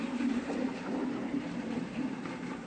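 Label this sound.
toilet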